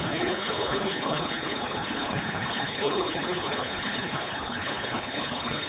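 Steady mechanical hum and hiss of workshop machinery running, unchanging throughout, with a few faint steady tones in it.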